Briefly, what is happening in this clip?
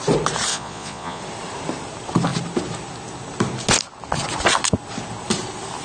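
A puppy scuffling right at the camera, its fur and paws brushing and knocking against it: scattered rustles and clicks.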